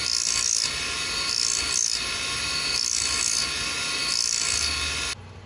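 Black & Decker model 4300 drill bit sharpener running, its motor humming steadily, with a short rasping grind of the drill bit against the grinding wheel each time the bit holder is turned, about every second and a half. The sound stops abruptly about five seconds in.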